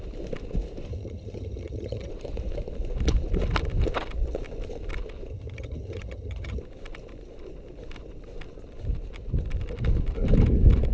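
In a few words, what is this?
footsteps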